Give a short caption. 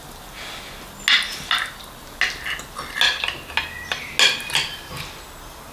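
Metal knife and fork clinking against a dinner plate while cutting food.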